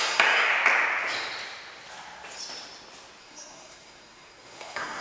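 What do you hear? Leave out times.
Celluloid table tennis ball clicking against the table and the bats during a serve and a short rally.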